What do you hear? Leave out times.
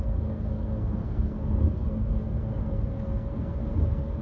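Road noise inside a moving car's cabin: a steady low rumble of tyres and engine on the bridge roadway.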